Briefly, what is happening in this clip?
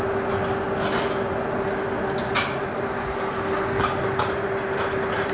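Steady drone of commercial kitchen machinery: an even rush with one constant hum. A few soft crackles and taps come from a wilted banana leaf being folded around fish on a steel tray.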